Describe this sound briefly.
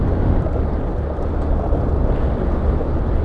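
Wind buffeting the microphone over the steady running of a vehicle travelling along a muddy dirt road, a constant low rumble with no clear breaks.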